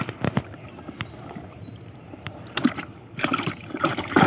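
Water splashing and sloshing in a plastic basin as hands move live fish around in it: a couple of sharp splashes at the start, then a busier, louder run of splashing in the last second and a half.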